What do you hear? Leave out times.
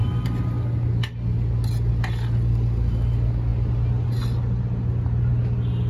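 A steady low mechanical hum, with a few sharp clicks and clinks scattered through it.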